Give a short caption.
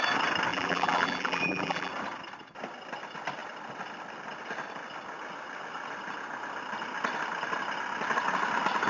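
Land Rover Defender engine running as the vehicle drives along pushing a snow plough blade through snow.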